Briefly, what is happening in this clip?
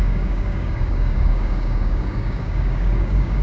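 Road noise heard inside a moving car's cabin: a steady low rumble of engine and tyres.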